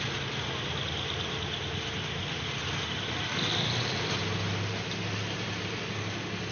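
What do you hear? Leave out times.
Diesel locomotive engine running steadily with a low hum.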